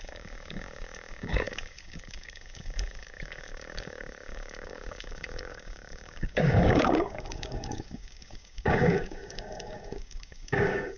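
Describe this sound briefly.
Water noise heard underwater through a camera housing: a low steady rush of water with several short, louder gurgling surges.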